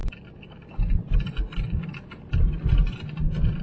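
Car driving over a rough unpaved track, heard from inside the cabin: from about a second in, irregular low bumps and rattles ride over the engine noise.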